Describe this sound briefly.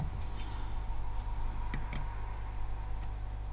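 Light, scattered clicks and ticks as a soldering iron tip nudges a surface-mount push button into line on a key fob circuit board, over a steady low hum.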